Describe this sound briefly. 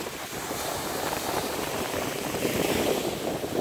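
Small waves washing onto a sandy beach.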